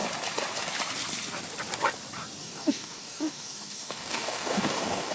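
A Siberian husky and a German shepherd splashing through shallow creek water and running out onto the bank, with dog panting and scattered splashes and footfalls.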